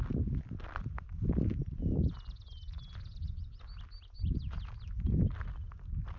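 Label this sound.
footsteps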